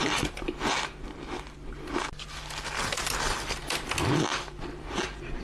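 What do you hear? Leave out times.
Shaved ice being bitten and chewed, an irregular run of crisp crunches with softer chewing between them, a few bites much louder than the rest.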